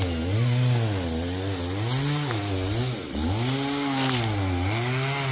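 A small engine running, its pitch rising and falling smoothly about once a second throughout.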